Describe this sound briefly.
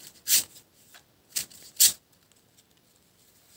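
Deck of cards being shuffled by hand: several faint, short swishes.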